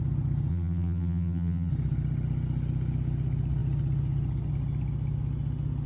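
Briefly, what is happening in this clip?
Dodge Charger engine idling: a steady, even low rumble.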